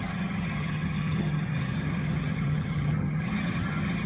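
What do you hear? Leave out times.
Heavy-equipment diesel engine running steadily.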